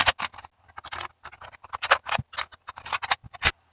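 Scattered light plastic clicks and scrapes from a smoke and carbon monoxide alarm's housing being handled to take its batteries out, with one sharp click near the end.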